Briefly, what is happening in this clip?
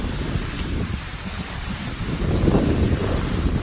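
Wind buffeting a handheld phone's microphone: a low, rushing noise that swells and eases in gusts.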